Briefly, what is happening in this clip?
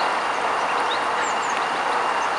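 Steady outdoor background hiss with a faint constant high whine, and scattered faint, short high chirps of small birds.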